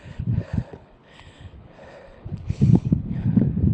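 Heavy, rapid breathing of an exhausted hiker climbing steep stone steps at high altitude, a breath every half second or so. Wind buffets the microphone underneath, louder from about halfway through.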